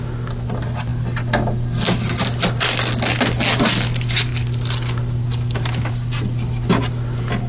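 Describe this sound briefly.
Blue shipping tape being peeled off a printer's plastic casing: three spells of crackly ripping and crinkling, with a few knocks from handling the printer, over a steady low hum.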